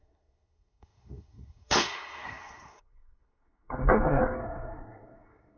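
.308 rifle shot with a SLAP round striking a row of blue enamel frying pans: a sharp crack and metallic clang that rings on briefly, then cuts off. About four seconds in comes a slowed-down replay of the impact, a deep, dull boom that fades over a second or so.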